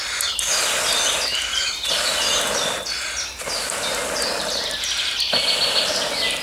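A person blowing into the firebox of a small folding wood stove to liven the fire, in several long blows of a second or more each with short pauses for breath. Songbirds chirp in the background.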